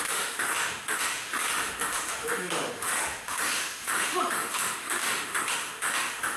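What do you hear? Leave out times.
Table tennis balls clicking off bats and tables in quick, irregular succession, from rallies at several tables at once, with indistinct voices in the background.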